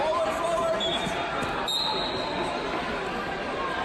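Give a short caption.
Busy indoor gym crowd at a wrestling match: overlapping voices of spectators and coaches.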